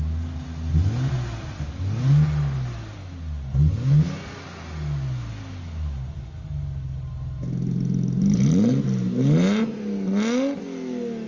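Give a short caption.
BMW E30 320i's straight-six engine blipped again and again through a hand-made stainless-steel valved exhaust, the revs rising and falling.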